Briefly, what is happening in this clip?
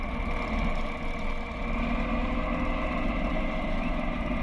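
Motorcycle engines running steadily while riding in a group, heard from a bike-mounted camera.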